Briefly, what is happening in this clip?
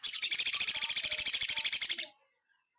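Male olive-backed sunbird singing: a short rising note.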